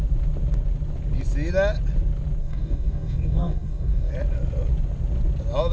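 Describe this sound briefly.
Jeep Grand Cherokee ZJ running at low speed on a gravel trail, a steady engine and drivetrain rumble heard inside the cab, with a few short voice sounds.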